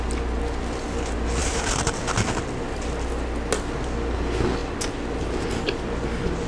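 Freezer frost being bitten and chewed close to a microphone: a dense, crisp crunching from about one and a half to two and a half seconds in, then a few single sharp crunches. A steady low hum runs underneath.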